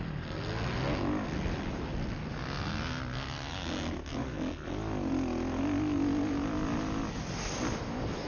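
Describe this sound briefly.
Motocross dirt bike engine under way on a dirt track, revving hard and backing off over and over as the rider works the throttle through the corners and straights. It is heard from an onboard camera, with a constant rush of noise under the engine.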